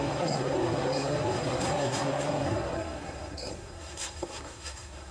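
Anet N4 resin printer's Z-axis stepper motor humming steadily as it lowers the build plate toward the levelling paper, stopping about three seconds in. Several short faint beeps from the touchscreen as buttons are pressed.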